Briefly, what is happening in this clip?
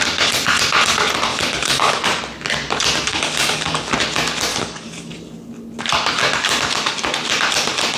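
A deck of tarot cards being shuffled by hand: quick, dense flicking and clicking of the cards in three spells with brief pauses between them.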